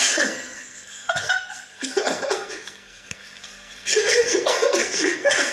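A man sneezes once, a sharp noisy burst right at the start, then breaks into laughter from about four seconds in.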